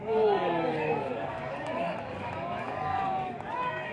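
Several people shouting and talking over one another, their voices overlapping loudly throughout.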